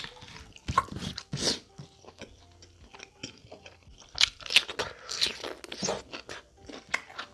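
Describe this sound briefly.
Close-up chewing and biting of mouthfuls of mutton curry and rice eaten by hand, in irregular bursts of wet mouth noises and clicks.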